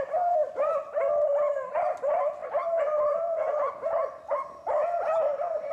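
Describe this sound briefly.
A pack of beagles baying with several voices overlapping and no break, the hounds giving tongue while trailing a rabbit's scent.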